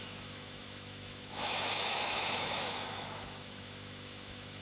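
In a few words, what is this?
breathing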